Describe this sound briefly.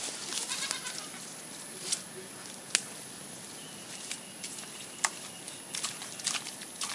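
Hands and a stick digging through wet mud, giving scattered sharp squelches and clicks.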